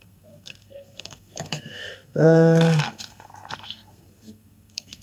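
Small plastic LEGO bricks clicking and tapping as pieces are pressed onto a model, with scattered light clicks throughout. About two and a half seconds in, a short steady hum from a person's voice is the loudest sound.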